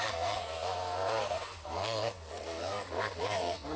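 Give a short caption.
Two-stroke enduro motorcycle engine, a GasGas EC300 TBI, under constantly changing throttle on a trail. The revs waver rapidly up and down.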